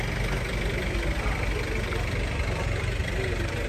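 Mahindra off-road jeep engine idling steadily, a continuous low hum.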